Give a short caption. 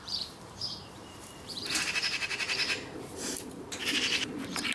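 Eurasian magpies giving their harsh, rattling alarm chatter in several bouts.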